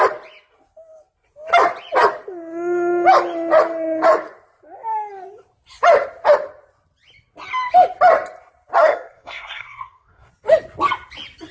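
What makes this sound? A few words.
dog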